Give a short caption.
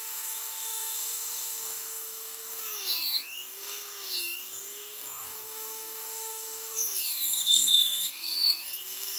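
Dremel rotary tool running at high speed with a steady whine, its pitch sagging briefly each time the bit bites into the wood as it carves. The dips come in quick clusters.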